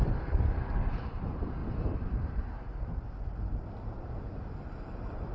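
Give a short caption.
City street traffic: cars and trams passing on a wide road, with a low rumble throughout.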